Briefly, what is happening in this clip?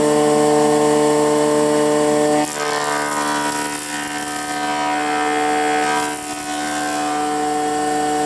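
Woodworking surface planer switched on with a click.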